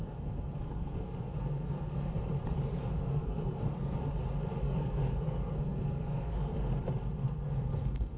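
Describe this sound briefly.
Steady wind rumble on the microphone of a camera mounted on a moving road bike, mixed with the hum of the tyres rolling on a rough country lane.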